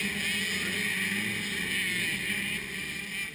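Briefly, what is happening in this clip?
A pack of motocross dirt bikes running together, their engines revving and rising and falling in pitch as they accelerate.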